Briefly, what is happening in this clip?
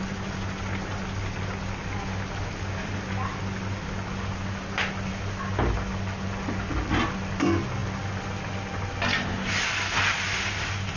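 Turmeric curry simmering in a steel wok on a gas burner, a steady bubbling hiss over a faint low hum.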